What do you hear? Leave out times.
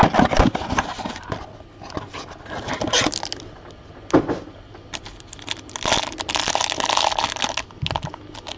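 Trading-card packaging being torn open and crinkled, in irregular rustling bursts.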